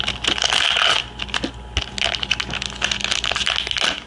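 Red foil hockey card pack wrapper (Tim Hortons 2017-18 NHL cards) being torn open and crinkled by hand: irregular crackling, in louder bursts about a second in and again between about three and four seconds.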